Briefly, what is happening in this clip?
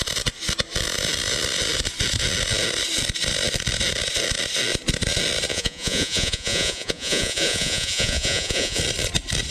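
Electric arc welding on a motorcycle swingarm's monoshock mount.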